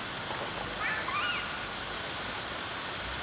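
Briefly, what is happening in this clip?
Steady outdoor background hiss with two brief bouts of high chirping calls from an animal.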